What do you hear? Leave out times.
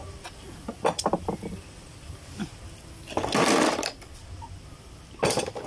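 Oyster shells clicking and clattering as they are handled with a knife on a wooden board.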